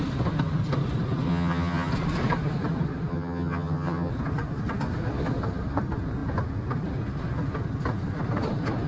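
Miniature zoo train running along its track, heard from aboard: a steady low rumble with irregular clicks and clacks.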